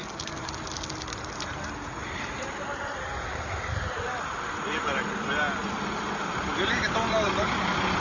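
Highway traffic noise with a heavy truck's diesel engine. The engine's steady hum comes in about halfway through and grows louder toward the end as the truck approaches.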